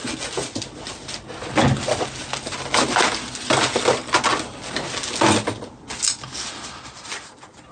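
Craft supplies being moved and cleared off a desk: scattered rustling and scraping, with one sharp knock a little before five and a half seconds in.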